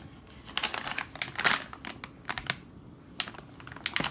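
A shiny plastic blind-bag packet crinkling as it is pulled from its box and handled on a table, in irregular bursts with a short lull a little past the middle.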